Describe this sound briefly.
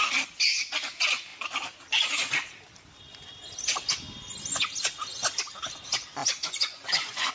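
Gray langurs fighting.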